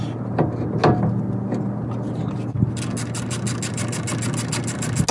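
A few light metal knocks as the new hub assembly is handled against the knuckle. Then, from about halfway, a hand ratchet clicking fast and evenly, roughly eight clicks a second, as the hub's mounting bolts are run in.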